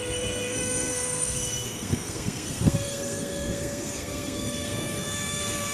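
The 30mm electric ducted fan of a small foam RC jet whines steadily in flight, its pitch stepping up slightly about three seconds in. Wind rumbles on the microphone, with a brief low thump near the middle.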